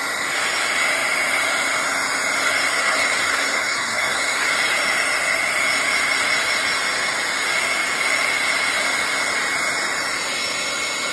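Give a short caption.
Handheld craft heat tool blowing steadily, a rush of air with a faint high whine, drying wet silver acrylic paint.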